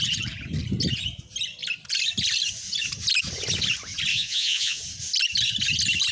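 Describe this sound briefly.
A flock of budgerigars chattering continuously, a dense, high-pitched twittering with a few short pauses.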